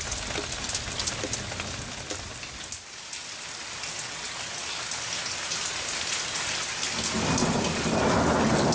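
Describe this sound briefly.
Thunderstorm: steady rain hiss with scattered drop ticks.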